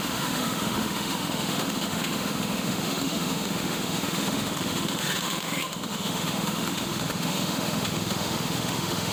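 Ride-on miniature train running along its track, a steady mechanical running noise with a few short clicks about five seconds in.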